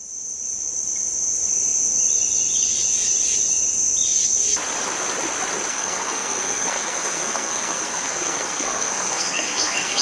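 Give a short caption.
A steady high insect trill.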